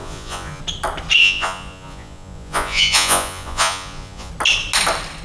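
Table tennis ball being hit back and forth between bats and table in a training rally: a quick string of sharp clicks with a short pause in the middle, the loudest about one and a half seconds in and near the end.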